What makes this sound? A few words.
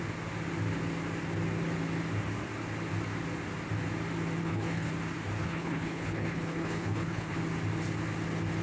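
machine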